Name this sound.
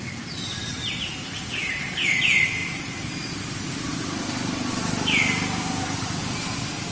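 bird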